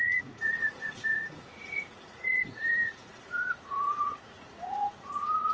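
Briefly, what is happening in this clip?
A person whistling a slow tune: a string of clear single notes that step up and down, some held longer, about a dozen notes in all.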